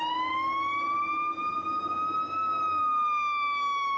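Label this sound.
siren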